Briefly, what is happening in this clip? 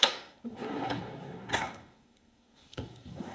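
Kitchen handling noise: three bursts of clattering and rustling from dishes, utensils and ingredient containers being worked with. The first burst is the loudest.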